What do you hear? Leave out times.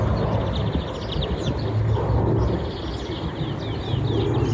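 Small birds chirping in short, repeated trills over a patchy low rumble.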